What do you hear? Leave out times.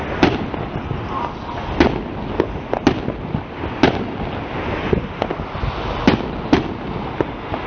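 Fireworks going off.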